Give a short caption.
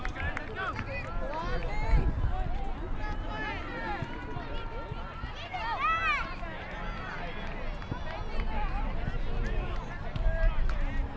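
Voices of spectators and players calling and shouting across an outdoor youth soccer field.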